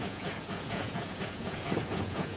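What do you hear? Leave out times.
Steam train rolling slowly, its wheels clattering steadily over the rails, under a steady high hiss.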